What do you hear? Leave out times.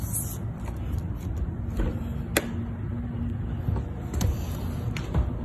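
Scattered light clicks and knocks as a rowing machine's seat-runner rail is handled and fitted against its wooden frame, over a low steady rumble.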